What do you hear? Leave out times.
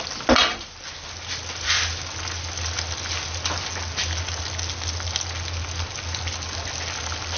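A steel pan lid is lifted off with a couple of metallic knocks.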